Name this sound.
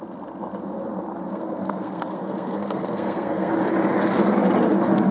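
miniature train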